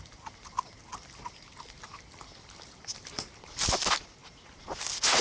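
Puppy chewing raw chicken on the bone, with soft small chewing clicks and then two louder crunches, one about two-thirds of the way in and the loudest near the end.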